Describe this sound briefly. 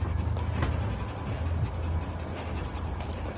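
Dogs panting softly with open mouths, over a steady low hum and a few faint clicks.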